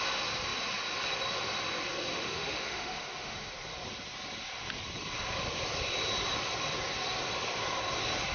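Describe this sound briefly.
Twin jet engines of a Boeing 767-200 running at taxi power as the airliner rolls past: a steady high whine over a hiss.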